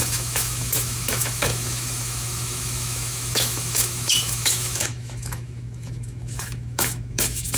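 Soft scattered clicks and taps of tarot cards being shuffled and handled, over a faint steady low hum.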